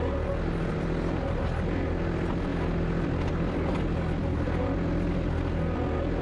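Compact tractor's engine running steadily under hydraulic load while its backhoe attachment digs.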